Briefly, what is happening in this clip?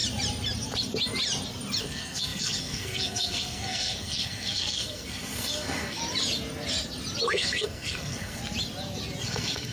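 Small birds chirping, many short high calls one after another, over a low steady background hum.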